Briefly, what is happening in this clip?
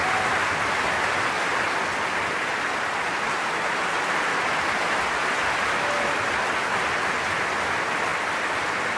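Opera house audience applauding steadily, a dense, even clapping.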